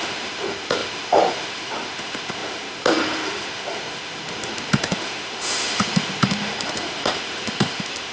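Typing on a computer keyboard: irregular, separate keystrokes, a few of them sharper clicks, coming more often in the second half.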